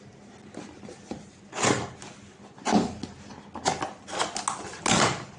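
Cardboard box flaps being pulled open and the box handled: a series of irregular scrapes and rustles, the loudest about one and a half, two and a half and four and a half seconds in.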